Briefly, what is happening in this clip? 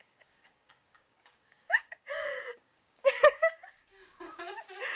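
Stifled giggling and breathy laughter close to the microphone, coming in short irregular bursts.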